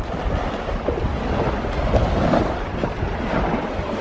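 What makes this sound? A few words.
lake waves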